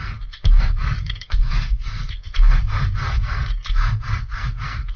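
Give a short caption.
Hand brayer rolled firmly back and forth over paper glued to a chipboard cover.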